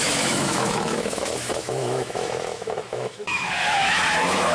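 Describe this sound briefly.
Rally cars being driven hard past the spectators, among them Mitsubishi Lancer Evos. Their engines rev up and drop again through gear changes and corners.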